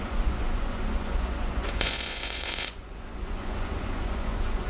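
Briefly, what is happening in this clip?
Three bursts of welding arc crackling.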